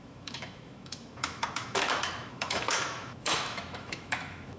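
An irregular run of sharp clicks and clacks with brief rustles: the oil cooler line fittings and their small retaining clips being worked loose by hand. The loudest clacks come a little past the middle.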